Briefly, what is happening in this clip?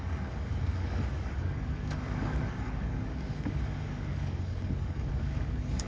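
Car on the move on a rain-soaked road: a steady low rumble of engine and road, with a hiss of tyres on the wet surface and a few faint clicks.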